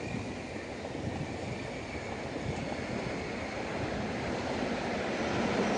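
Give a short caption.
Rhaetian Railway electric trains passing close by: a steady rumble of wheels on rail, with a falling whine from the passing electric locomotive's drive in the later part.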